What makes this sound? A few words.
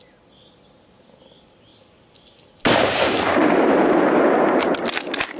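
rifle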